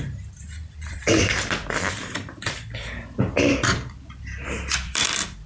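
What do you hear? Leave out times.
Plastic Lego bricks clicking and tapping against each other and the wooden tabletop as pieces are picked up and pressed onto a model car: a string of sharp, irregular clicks.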